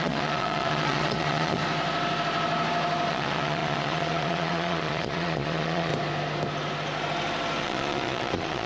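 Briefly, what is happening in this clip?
Idling semi-truck diesel engines.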